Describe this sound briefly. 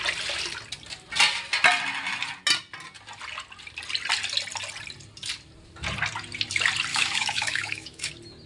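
Tap water running into a sink while raw pork is washed by hand, with a few sharp knocks of a bowl or pot against the sink.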